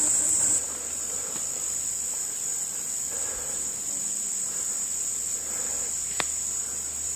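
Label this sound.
insects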